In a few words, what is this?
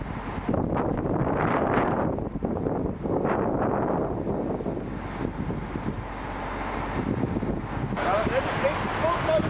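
chainsaw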